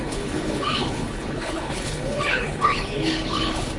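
Indistinct chatter of people in a shop, with several short high-pitched calls or squeals through the middle and end.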